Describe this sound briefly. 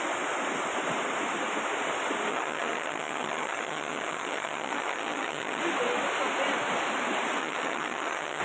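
Flash flood of muddy brown water rushing down a street: a steady, unbroken rush of water.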